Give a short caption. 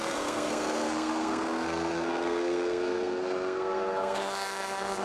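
Historic racing car engines at full throttle as the cars pass and accelerate, in several edited clips.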